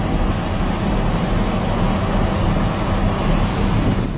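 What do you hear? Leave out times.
Heavy machinery engine running with a steady low drone under dense mechanical noise.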